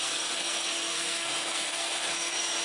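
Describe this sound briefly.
Small electric power tool running steadily at high speed with an even whine.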